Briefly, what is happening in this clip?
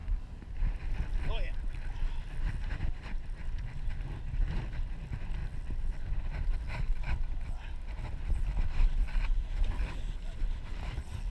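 Wind rumbling on an action camera's microphone over open water, with scattered light clicks and knocks.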